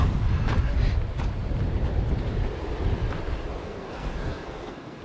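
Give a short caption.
Gusty wind buffeting the camera's microphone.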